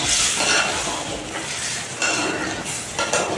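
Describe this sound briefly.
A flat metal spatula stirring and scraping thick curry gravy in a pan in quick repeated strokes, with the gravy sizzling.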